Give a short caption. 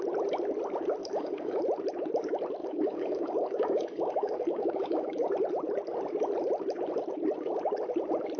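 Steady, continuous bubbling water: a dense stream of small bubbles popping without pause, as in an aquarium.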